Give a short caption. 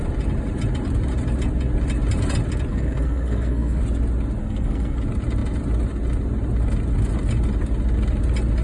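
A car running along at steady road speed, heard from inside the cabin: a continuous low engine and tyre rumble, with a few light knocks from bumps in the road.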